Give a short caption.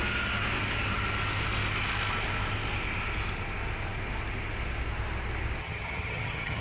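Outdoor street noise of passing road traffic, including a motorcycle.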